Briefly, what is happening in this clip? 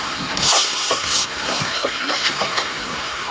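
Water lapping and slapping against the hull of a small open boat at sea, with scattered light clicks and knocks.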